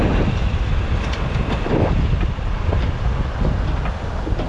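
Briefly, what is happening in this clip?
Semi truck on the road: engine and road rumble with wind buffeting the microphone.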